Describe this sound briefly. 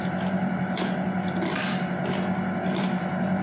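Close-up eating of raw cucumber and leafy greens: crisp crunching bites and chewing, heard as sharp irregular crunches scattered throughout, over a steady low hum.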